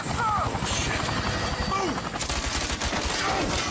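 Film action soundtrack: rapid, sustained automatic gunfire with a helicopter in the mix, and a few short shouted voices.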